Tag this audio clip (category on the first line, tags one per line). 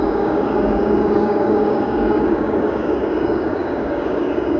Sound effects > Vehicles
tramway
transportation
vehicle